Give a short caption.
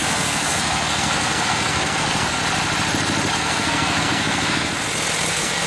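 Band sawmill running steadily, its blade cutting through a trembesi (rain tree) log: a loud, even mechanical sound with a sawing hiss.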